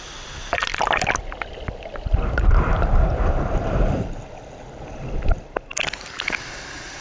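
Muffled gurgling and sloshing of a rocky mountain stream heard with the camera underwater, with a louder churning stretch in the middle. A few sharp clicks come about a second in and again near six seconds.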